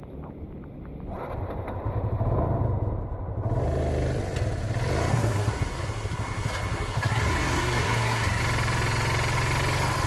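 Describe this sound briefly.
Motorcycle engine on a sidecar tricycle loaded with sacks.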